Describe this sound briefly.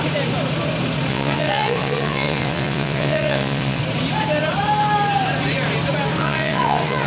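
A bus engine drones steadily, with people's voices chattering over it.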